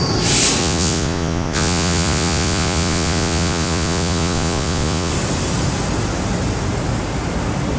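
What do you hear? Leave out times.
Train's air brakes hissing over a steady low rumble.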